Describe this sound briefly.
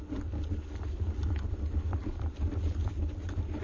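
Mountain bike riding down a dirt single track: knobby tyres running over dirt and the bike rattling and clicking over bumps, under a steady low wind rumble on the microphone.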